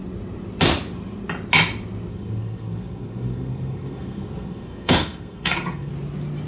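Sharp metal-on-metal knocks, four in all in two close pairs about four seconds apart, over a low steady hum.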